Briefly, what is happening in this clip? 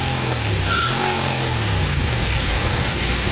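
Yamaha TDM900 parallel-twin, tuned with aftermarket camshafts and high-compression Wiseco pistons and fitted with an Over exhaust, revving on a dyno.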